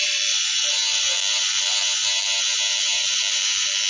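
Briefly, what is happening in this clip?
Cartridge tattoo machine running steadily as the needle lines an outline on skin.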